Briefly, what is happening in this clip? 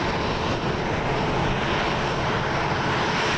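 Passenger airliner's engines running loud and close, a continuous rushing engine noise that holds steady.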